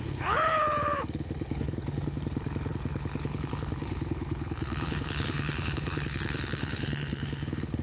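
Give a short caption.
Dirt bike engine running under way, its revs rising and falling repeatedly as the throttle is worked.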